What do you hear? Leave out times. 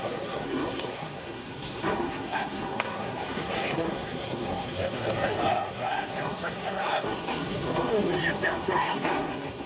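Steady rain falling with a patter, under scattered voices of players and spectators calling out through the whole stretch.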